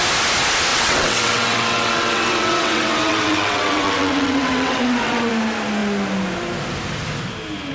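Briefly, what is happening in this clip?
Turbocharged Mercedes M104 inline-six in a drift car running on a chassis dyno, revving up and falling back again and again in long sweeps of pitch, with a loud hissing rush at several of the peaks.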